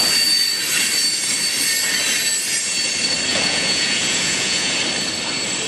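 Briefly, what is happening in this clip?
Freight cars of a CSX manifest train rolling past on steel wheels, with a steady high-pitched wheel squeal.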